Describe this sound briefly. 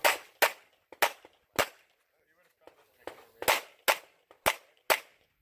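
Pistol shots fired in quick pairs and short strings as a shooter works through a practical shooting stage.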